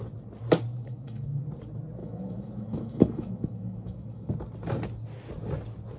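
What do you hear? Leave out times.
Cardboard shipping box being handled and opened by hand: scattered knocks, taps and scraping.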